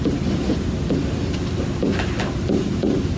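Pen tapping and scraping on an interactive whiteboard while a word is written in capital letters: a run of short, irregular strokes, coming closer together toward the end.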